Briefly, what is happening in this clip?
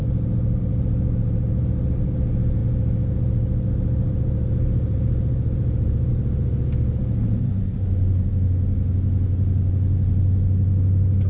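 Scania S520 truck's 16-litre V8 diesel engine running steadily while the fully laden truck is driven, a low drone heard from inside the cab.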